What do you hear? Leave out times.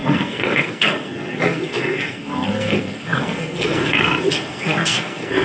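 A group of piglets grunting in many short, overlapping calls, some higher-pitched, with scattered sharp clicks.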